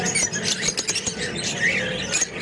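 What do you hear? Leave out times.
A small flock of Fischer's lovebirds chattering, with many short shrill chirps and squawks overlapping throughout.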